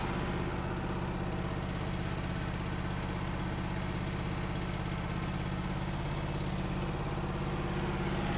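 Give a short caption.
The Kohler engine of a portable band sawmill runs steadily throughout.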